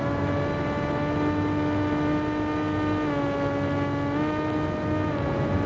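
Brushless outrunner motor and 1060 propeller of a Volantex Ranger EX 757-3 RC plane running in flight: a steady whine whose pitch shifts slightly a few times, heard from the onboard camera over low rumbling wind noise.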